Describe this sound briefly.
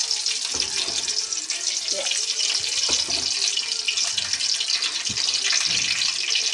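Large chicken pieces frying in hot oil in a karahi: a steady, dense sizzle with fine crackling, and a few faint knocks as the pieces are handled.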